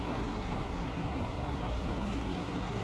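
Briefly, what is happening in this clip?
Steady low rumble of vehicle engine and road noise, even throughout with no distinct events.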